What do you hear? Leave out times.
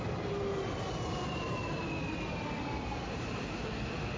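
Hanshin 5700 series 'Jet Car' electric train pulling into the platform: wheels rumbling on the rails under a traction-motor whine that falls slowly in pitch as the train slows.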